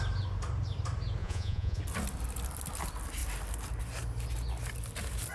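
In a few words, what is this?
rooster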